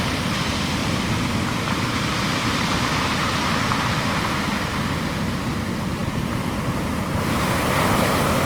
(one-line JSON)
{"title": "Praia de São Bartolomeu do Mar - Waves and pebbles", "date": "2022-04-12 10:37:00", "latitude": "41.57", "longitude": "-8.80", "altitude": "5", "timezone": "Europe/Lisbon"}